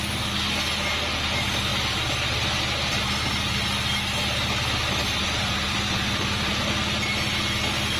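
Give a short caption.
Sawmill band saw, a 36-inch bandsaw, running steadily as it rips kapok wood slabs into boards: a constant machine hum under an even hiss from the blade cutting.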